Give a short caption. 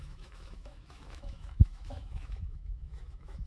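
Snowsuit fabric rustling as hands work a flexible heating plate into a pocket, with two short sharp thumps.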